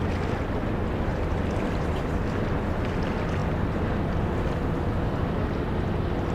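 Steady low rumble and faint hum of a large container ship under way, with small splashes of water lapping.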